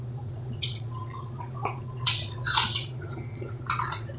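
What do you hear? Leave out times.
Close-up eating sounds: chewing and lip smacks on mouthfuls of water rice, with wet squishes from the rice being mixed by hand in its water. The smacks come in quick irregular runs.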